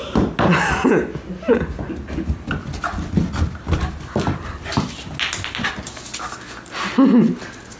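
Shiba Inu panting and giving two short pitched calls, about half a second in and again near the end, with scattered soft thumps as it runs down carpeted stairs.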